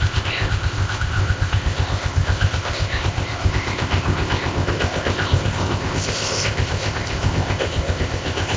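A small engine idling steadily with a rapid, even low chugging.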